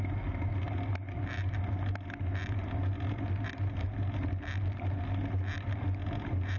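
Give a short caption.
Loud, steady droning rumble of a bicycle rolling on wet pavement, picked up through a seat-post-mounted GoPro Hero 2 in its sealed housing: road vibration and wind, with frequent small knocks and rattles.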